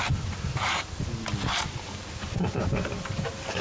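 A hand brush drawn through a cat's fur in several short scratchy strokes, most of them in the first two seconds, followed by soft rustling and handling noises.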